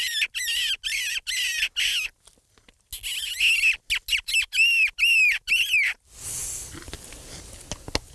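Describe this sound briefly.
Mouth squeaking on the back of the hand to call in a fox, mimicking a rabbit in distress: two runs of short, high-pitched squeals.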